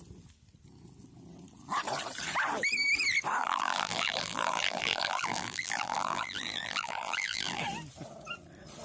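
Dogs fighting: a loud scuffle of snarling and growling that breaks out about one and a half seconds in, with high yelps, and dies down near the end.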